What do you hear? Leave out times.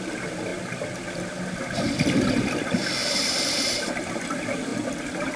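Scuba diver breathing through a regulator, heard underwater.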